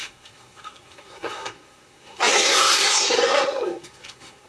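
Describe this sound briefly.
Hand-tool work on a wooden instrument body: scattered light taps and clicks.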